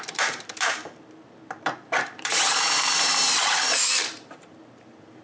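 Cordless drill boring a hole in a control panel. There are a few short clicks, then one steady run of just under two seconds about halfway through, which stops abruptly.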